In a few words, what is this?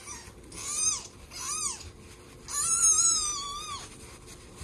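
kitten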